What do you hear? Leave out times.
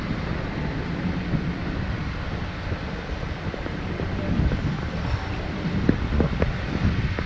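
Steady low hum with handling noises.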